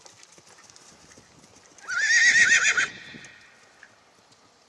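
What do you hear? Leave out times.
A ridden horse's hoofbeats on dry turf, faint and irregular.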